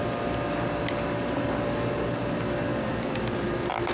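Steady background hiss with a single light click about a second in and a quick run of about four sharp clicks near the end.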